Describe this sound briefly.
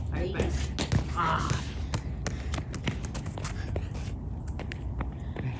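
Soccer ball being kicked and bouncing on concrete.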